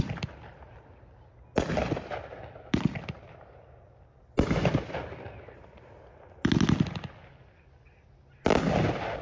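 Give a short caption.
Sky Bacon 'Hog Smash' 28-shot 500-gram fireworks cake firing shot after shot.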